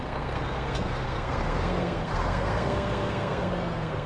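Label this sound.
truck engine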